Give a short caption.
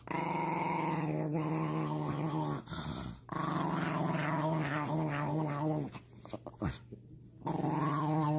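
Small dog making its playful "nom nom" growling grumble in five long bouts with short pauses between them.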